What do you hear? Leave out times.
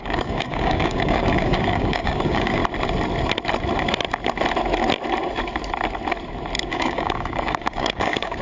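Mountain bike riding fast down a dirt trail: wind rushing over the action camera's microphone, tyres rolling on the dirt, and constant rattles and knocks from the bike over rough ground.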